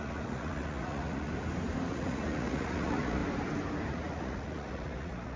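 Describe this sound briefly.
Low rumbling noise in an underground metro station, with a steady low hum.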